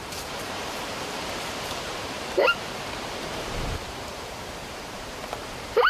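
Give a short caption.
Five short yelps, each sliding quickly upward in pitch.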